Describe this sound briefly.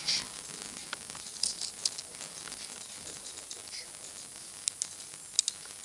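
Computer mouse and keyboard clicks over a steady hiss: scattered sharp clicks, several in quick pairs like a mouse button pressed and released.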